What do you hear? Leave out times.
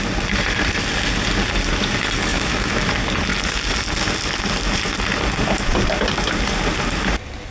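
Beaten egg sizzling in hot oil in a nonstick frying pan on a gas burner.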